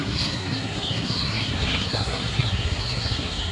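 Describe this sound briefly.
Small birds chirping in many quick, high, short calls over a steady rural background, with a few low thumps later on.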